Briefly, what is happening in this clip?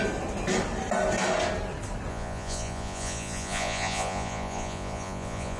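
Steel pots clanking against each other and the floor as they are handled.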